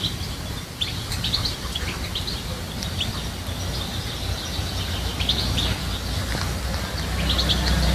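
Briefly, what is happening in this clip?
Small birds chirping, short scattered chirps repeating throughout, over a steady low outdoor background noise.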